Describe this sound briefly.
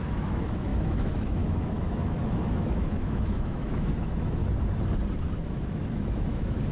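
Steady road noise heard from inside a moving car's cabin.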